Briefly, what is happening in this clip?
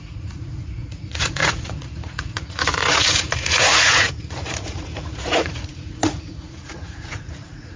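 A knife cutting into a banana plant's soft, fibrous trunk, with the layered sheaths ripping.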